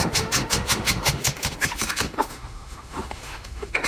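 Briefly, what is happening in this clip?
Wire whisk beating eggs in a stainless steel bowl.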